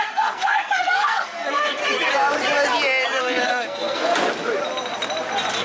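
Several people's raised voices talking over one another, with a single sharp click about four and a half seconds in.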